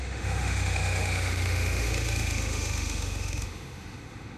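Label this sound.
traffic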